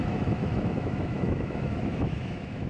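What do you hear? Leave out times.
Small engine of a light vehicle running steadily while it is ridden along a road, with a faint steady whine over a low rumble and a few brief dips in level.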